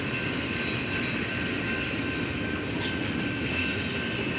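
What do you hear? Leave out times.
Double-stack intermodal freight cars rolling steadily past on the rails, a continuous rumble of wheels on track with several thin, steady high squealing tones held over it.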